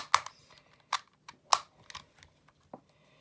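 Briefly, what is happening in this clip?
QiYi magnetic Rubik's Clock being solved by hand: a run of sharp, irregular clicks, single and in quick clusters, as the pins are pushed and the dials turned, each dial snapping into place on its magnets. The moves come with short pauses between them.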